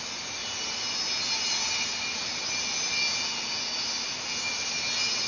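Chorus of insects: several steady high-pitched trills at different pitches, with a higher hissing buzz that swells and fades.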